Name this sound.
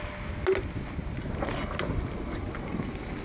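shotgun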